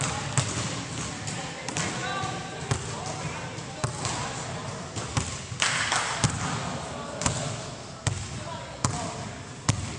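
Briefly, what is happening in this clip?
Basketballs bouncing irregularly on a hardwood gym floor during a drill, with scattered voices of players in the background.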